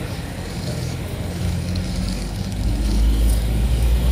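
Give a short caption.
A metal fork clinks against a plate while eating pancit noodles.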